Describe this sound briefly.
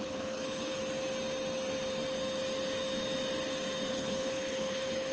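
Small portable carpet spot extractor's vacuum motor running steadily, an even rush of air with a constant whine, while its hand tool is drawn over the carpet.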